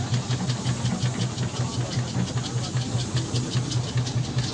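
Steam roller's engine ticking over with a fast, even beat of about six strokes a second, with a light hiss on each stroke.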